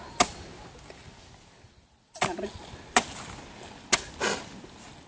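A machete striking a green coconut to chop it open: about six sharp, separate blows at uneven spacing.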